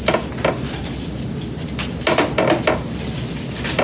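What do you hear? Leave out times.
Athletic tape being handled and applied around an ankle.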